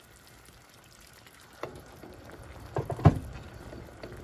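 A metal spoon stirring a thin sauce in a nonstick frying pan, over faint sizzling. The spoon knocks against the pan once a little under two seconds in, then several times just after three seconds, the last knock the loudest.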